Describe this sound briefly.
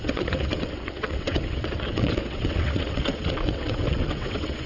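Mountain bike riding downhill over a rocky dirt trail: tyres crunching on gravel and stones, with the bike rattling and clattering over the bumps. It gets louder.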